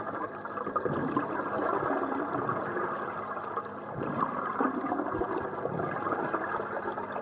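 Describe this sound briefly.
Scuba regulator exhaust bubbles heard underwater, gurgling in repeated surges as the divers breathe out.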